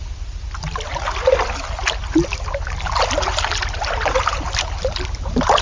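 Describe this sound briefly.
Canoe paddle strokes on calm water.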